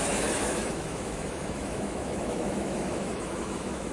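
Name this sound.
traffic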